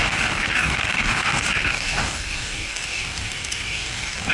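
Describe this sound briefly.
Touring bicycle rolling on asphalt.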